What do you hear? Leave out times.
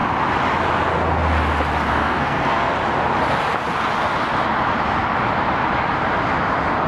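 Steady motorway traffic noise from lorries and cars driving past.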